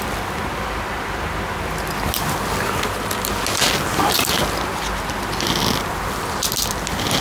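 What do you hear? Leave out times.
Garments and plastic clothes hangers being handled: scattered sharp clicks and short rustles as tops are picked up from a pile.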